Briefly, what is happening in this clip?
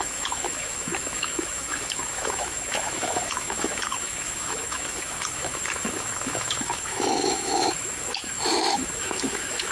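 A person eating boiled snails and crabs by hand: close, wet chewing and slurping mouth sounds with many sharp clicks of shells, and a few louder mouth noises.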